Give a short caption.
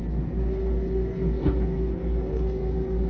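Inside a Bombardier M7 electric commuter railcar: a steady low rumble from the running train.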